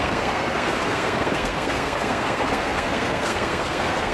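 Steady rain pattering on a canvas tent.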